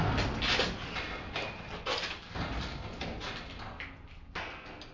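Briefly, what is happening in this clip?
Fabric rustling and scuffing as a white coat is handled and a man shifts and sits up on a bench.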